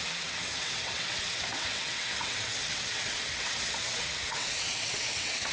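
Sliced portobello mushrooms with onion and garlic sizzling in olive oil in a wide sauté pan, early in the sauté, while a wooden spoon stirs them. A steady sizzle with a few light scrapes and taps of the spoon against the pan, the sharpest a little past halfway.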